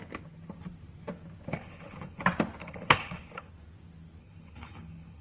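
Hands working a food processor before it is switched on: a run of sharp clicks and knocks, about eight in all, the loudest two close together about two and a half seconds in, over a faint steady low hum.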